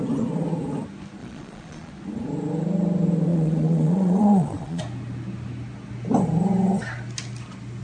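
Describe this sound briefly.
Small terrier-mix dog giving low warning growls at something it is wary of.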